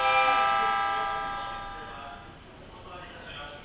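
Horn of an E257 series electric train, sounded once as the train pulls into the station. It starts suddenly and fades out over about two seconds.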